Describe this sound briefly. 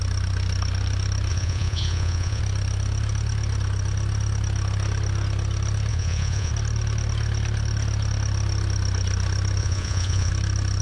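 A 1952 Ferguson TED20's 2.1-litre four-cylinder TVO engine running steadily under load as the tractor pulls a two-furrow mounted plough, with a steady high whine over it.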